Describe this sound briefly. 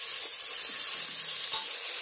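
Tomatoes, onions and green chillies frying in hot oil and ghee in a pressure cooker, sizzling steadily. A slotted metal spatula stirs through them, scraping and knocking lightly against the pot many times.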